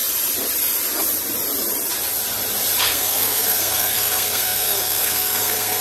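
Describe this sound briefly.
Air-powered gravity-feed paint spray gun hissing steadily as it sprays paint onto a sheet-steel panel.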